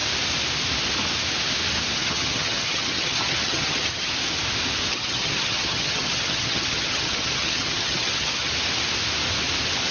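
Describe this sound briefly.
Heavy rain falling steadily: an even, unbroken hiss with no thunder or single drops standing out.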